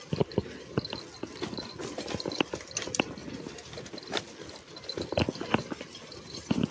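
Manual wheelchair rolling along a rough gravel towpath: irregular knocks, clicks and rattles from the wheels and frame.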